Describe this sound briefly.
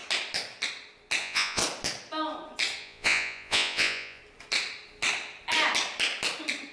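Tap shoes' metal taps striking a wooden floor in fast rhythmic runs of sharp clicks.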